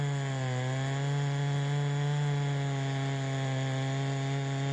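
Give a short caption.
Huztl MS660-clone two-stroke chainsaw milling a big cherry log lengthwise.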